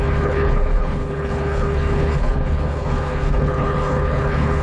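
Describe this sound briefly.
Hitachi Zaxis 48U mini excavator's diesel engine running steadily from the operator's seat while the boom and bucket work, with a steady whine over the engine and a few knocks.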